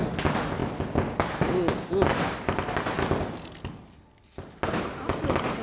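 Firecrackers going off in a rapid, crackling series of bangs, which thins out about three and a half seconds in and starts again about a second later.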